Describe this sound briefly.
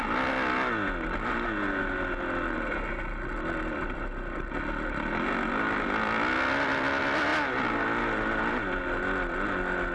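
Dirt bike engine heard from on the bike itself, revving up and falling back over and over as the rider accelerates, shifts and rolls off through the turns of a motocross track.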